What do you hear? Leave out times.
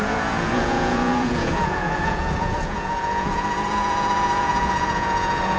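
Citroën Saxo N2 rally car's four-cylinder engine at racing speed, its note climbing and dropping through gear changes and corners.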